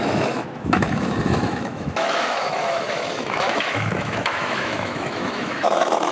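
Skateboard wheels rolling on street pavement, with a few sharp clacks of the board.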